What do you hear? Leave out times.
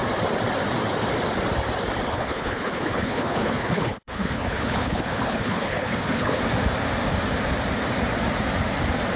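Rainwater runoff rushing down a small woodland valley like a waterfall, a loud, steady rush of water.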